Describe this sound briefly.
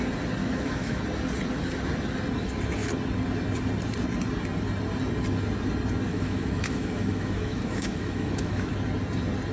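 Steady low machine rumble and hum, with occasional sharp clicks and scrapes of a hoof knife prying small rocks out of a cow's hoof sole.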